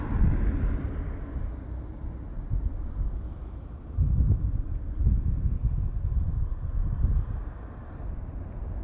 Muhlenberg College Hillel, West Chew Street, Allentown, PA, USA - Albright Graveyard Interruptions
This is a recording of N Albright Street, directly in front of a graveyard. The street is typically completely silent aside from wind, passing cars and occasional crows who make sounds in trees bordering the graveyard. This particular morning there were many passing cars, crowns and wind motions interrupting the silence.